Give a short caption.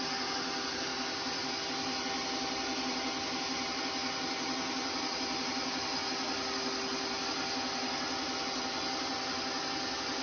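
A large wet/dry shop vacuum with a small micro-cleaning nozzle runs steadily, a constant loud hum with a steady whine. It is sucking out the bleach-rinse residue and dirt from the bottom of a window air conditioner.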